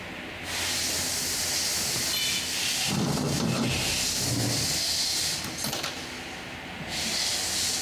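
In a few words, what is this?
compressed air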